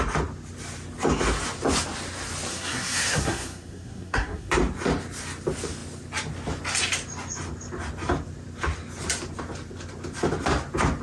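Irregular knocks, clunks and rustles of a speaker column section being worked into the socket of a column-array speaker's base unit, with the loudest knocks about a second in, around the middle and near the end.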